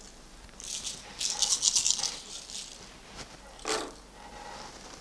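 A handful of cowrie shells rattling and clicking against each other as they are shaken in the hands for a divination cast. The quick clicking starts about half a second in and lasts about a second and a half, and a single short click follows later.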